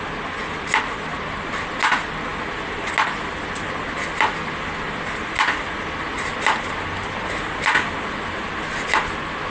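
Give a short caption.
Knife slicing a cucumber into thin rounds.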